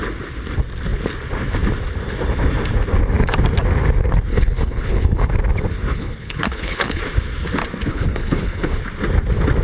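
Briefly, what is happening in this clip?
Wind rumbling on the microphone as a kiteboard planes fast over choppy water, with the hiss of spray and sharp knocks as the board slaps the chop.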